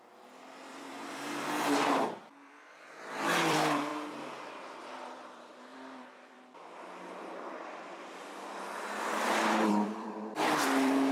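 BMW M2 Competition's 3.0-litre twin-turbo inline-six on a race track, passing several times at speed. The engine note swells as the car nears and falls away as it goes. The sound cuts off suddenly between passes.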